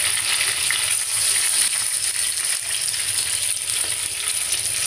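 Beef chapli kababs frying in hot ghee in a nonstick pan, the fat sizzling and crackling steadily.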